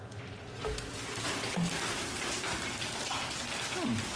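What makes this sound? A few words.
hail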